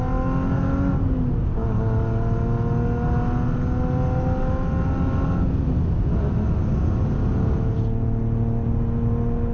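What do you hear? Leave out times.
Nissan Z sports car's V6 engine heard from inside the cabin, accelerating through the gears: the pitch climbs and drops back at each upshift several times.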